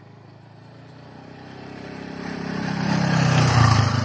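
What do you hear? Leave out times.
A motor scooter's small engine running as it rides toward and past the listener.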